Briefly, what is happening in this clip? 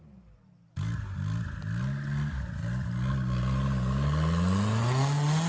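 Off-road vehicle's engine revving hard under load.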